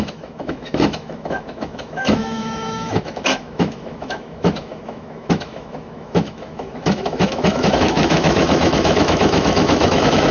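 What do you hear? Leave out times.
Brother PE800 embroidery machine stitching the small squiggly detail lines.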